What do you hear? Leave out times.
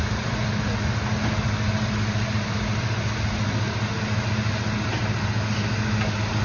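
Seafood and green onion pancake batter sizzling on a hot griddle over a steady low hum.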